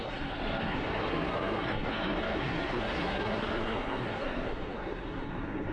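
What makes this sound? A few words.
jet airliner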